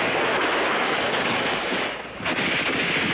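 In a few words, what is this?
gunfire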